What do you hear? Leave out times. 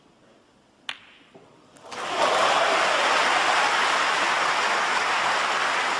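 Snooker cue tip striking the cue ball with a sharp click.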